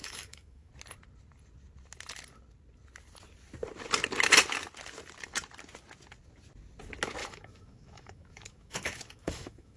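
Clear plastic bags crinkling and cardboard rustling as bagged metal rods are handled and lifted out of a cardboard box, in several short bursts, the longest and loudest about halfway through.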